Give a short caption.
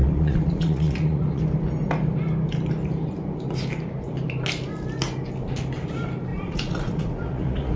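Close wet eating sounds as beef rib meat is chewed and sucked off the bone by hand: scattered small wet clicks and lip smacks over a low steady hum.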